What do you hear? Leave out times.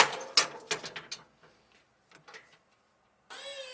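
A few sharp clicks and knocks.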